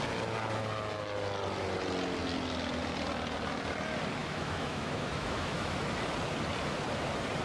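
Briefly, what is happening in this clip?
Pitts aerobatic biplane's piston engine and propeller droning through the aerobatic routine, over a steady rush of surf and wind.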